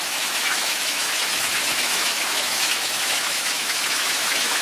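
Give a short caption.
Heavy downpour: dense rain hissing steadily as it pelts a paved terrace, its furniture and the garden beyond.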